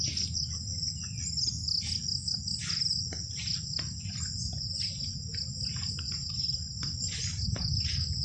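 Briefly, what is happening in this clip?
Steady high-pitched chorus of insects trilling without a break, with scattered short rustles and clicks from walking through grass and a low rumble underneath.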